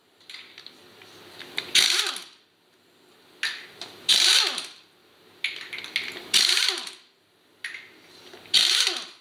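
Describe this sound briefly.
Pneumatic impact wrench hammering lug nuts loose on a truck wheel.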